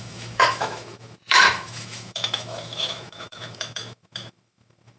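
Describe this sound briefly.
Metal spoon clinking and knocking against a mixing bowl, a scatter of light clicks with two sharper knocks.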